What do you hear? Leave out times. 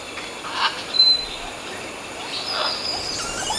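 Birds calling: scattered short whistles and chirps, some sliding in pitch, over a faint background hiss.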